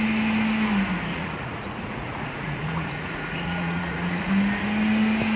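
Steady rain, with a low motor hum under it that drops in pitch about a second in and climbs back up near the middle.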